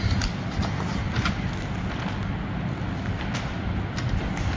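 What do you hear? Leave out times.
Steady low hum and hiss of background noise, with faint scattered rustles and clicks.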